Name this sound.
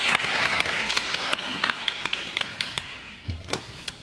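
applause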